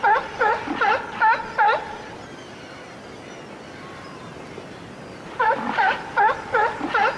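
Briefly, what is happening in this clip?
Seal barking.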